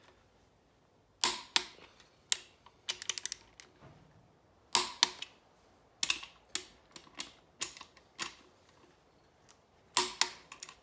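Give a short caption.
Craftsman click-type torque wrench on the main bearing cap bolts of a Honda engine block.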